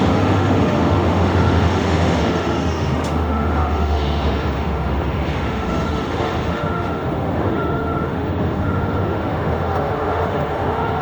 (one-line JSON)
{"date": "2022-03-17 13:52:00", "description": "Recorded on the St Anthony Parkway Bridge above the Northtown Rail Yard. Several trains can be heard. Some are stopping, some are passing through, and one down the line was forming a train. Bridge vehicle traffic and wildlife can also be heard.", "latitude": "45.03", "longitude": "-93.27", "altitude": "257", "timezone": "America/Chicago"}